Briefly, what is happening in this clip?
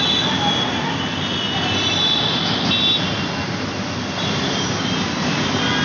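Steady city traffic noise with frequent vehicle horns tooting on and off.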